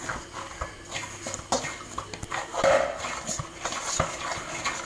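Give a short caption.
Soft banana-and-curd bun dough being kneaded and turned by hand in a stainless steel bowl: irregular soft slaps and knocks of the dough and fingers against the bowl.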